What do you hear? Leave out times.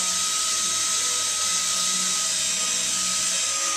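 Arbortech angle grinder with a carving attachment running steadily with a high whine, dipping briefly a few times as it works the wood.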